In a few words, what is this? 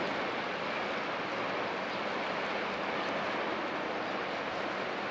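waves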